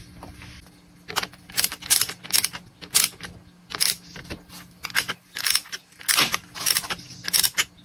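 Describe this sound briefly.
Sharp metallic clicks and clinks in irregular runs, from hand tools and bolts being worked while the cover is fitted and bolted onto a John Deere hydraulic pump housing.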